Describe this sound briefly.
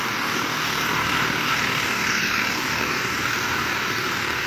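New Holland Al-Ghazi tractor's diesel engine running steadily under load while it drives a rotavator through the soil.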